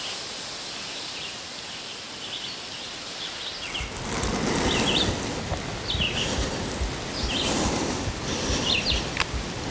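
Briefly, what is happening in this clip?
Woodland ambience.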